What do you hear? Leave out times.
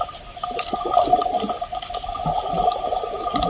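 Muffled underwater sound picked up through a camera's sealed dive case: many small irregular clicks and crackles over a steady hum.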